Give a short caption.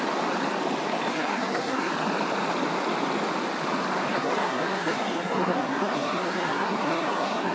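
Steady rush of a river's current flowing over stones, an even wash of water noise that does not change.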